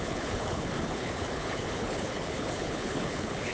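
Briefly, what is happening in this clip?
Steady rushing of a swollen mountain stream, its water running high.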